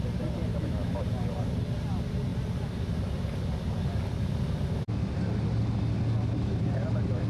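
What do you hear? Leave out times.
Republic Seabee amphibians' single pusher piston engines running as the planes taxi on the water, a steady low rumble, with scattered voices over it.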